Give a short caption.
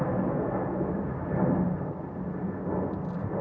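Delta Boeing 767-300ER's twin jet engines rumbling as the airliner moves away, the noise slowly fading.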